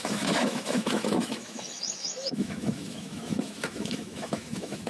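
Irregular knocks and thuds of two bulls fighting, horns and hooves clashing and scuffling, busiest in the first second and a half, with a few quick bird chirps about two seconds in.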